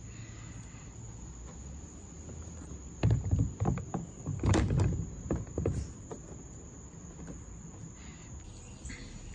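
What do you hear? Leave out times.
Hobie kick-up fin Mirage drive being fitted into the kayak's drive well.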